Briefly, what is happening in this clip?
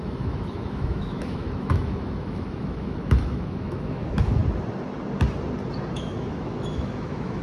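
Basketball bouncing on a hardwood gym floor.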